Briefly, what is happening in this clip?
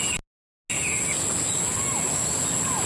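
A steady, high-pitched insect drone of crickets or similar insects, with a few faint bird chirps now and then.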